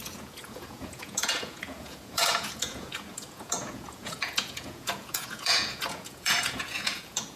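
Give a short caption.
Someone eating by hand: chewing and mouth clicks, with light taps of fingers and food on a plate, coming in irregular sharp clicks with two short pauses.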